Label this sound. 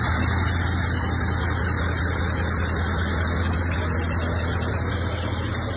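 truck engine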